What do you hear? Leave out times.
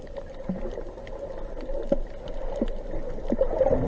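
Underwater ambience heard through a camera's waterproof housing: a muffled steady hum with scattered faint clicks and crackles.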